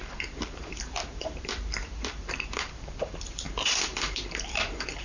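Close-miked biting and chewing of a white-chocolate-coated Magnum ice cream bar: its thin chocolate shell cracks in a run of sharp clicks. The loudest crunch comes about three and a half seconds in.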